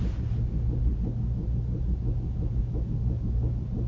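Steady low rumble of background noise, with a brief soft hiss near the start.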